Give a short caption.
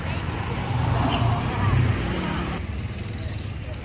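Road traffic passing close by.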